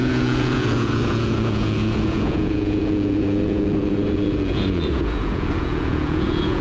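Kawasaki Z900's inline-four engine through an aftermarket exhaust, off the throttle and slowing in traffic. The exhaust note sinks gradually, drops lower about five seconds in, and begins to climb again at the very end as the throttle opens.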